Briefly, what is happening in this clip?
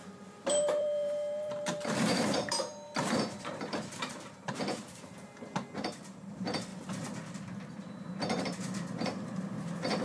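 Vienna Type E1 tram running, heard from the driver's cab: a steady series of clicks and knocks from wheels and running gear.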